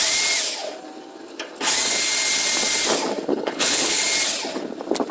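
Cordless drill-driver driving a screw into the steel gear rack of a sliding gate, its motor whining in four short runs, the longest about a second, with pauses between.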